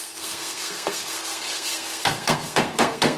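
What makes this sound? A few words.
metalworking tools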